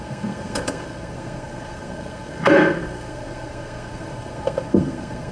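A few isolated knocks in a reverberant hall: light clicks about half a second in, a loud knock with a short echoing tail near the middle, and a softer thud near the end, over a faint steady hum.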